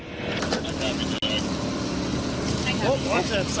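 A steady background hum, with people's voices calling out near the end as responders move a stretcher.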